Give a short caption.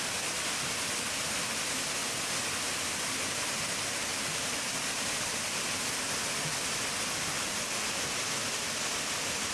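Waterfall cascading down the rock walls of a narrow gorge: a loud, steady rush of falling water, heavy in hiss.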